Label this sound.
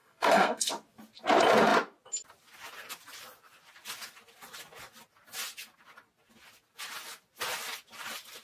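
water tap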